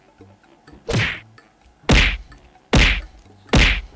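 Four hard hand slaps, about one a second, the last three louder with a heavy thud, in a show of frustration.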